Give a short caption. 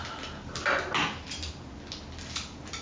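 Small packaging being handled and torn open by hand while a mystery-box collector pin is unwrapped.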